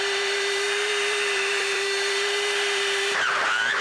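A steady single-pitched tone on the aircraft's radio or intercom over constant cockpit noise, cutting off suddenly about three seconds in, after which a garbled radio voice starts.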